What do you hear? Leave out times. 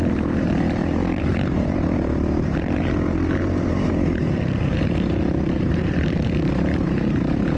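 Off-road motorcycle engine running under way.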